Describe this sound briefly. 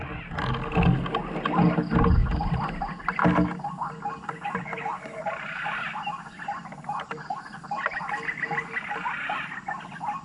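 White-breasted waterhens calling, a busy run of repeated croaking 'ruak-ruak' notes.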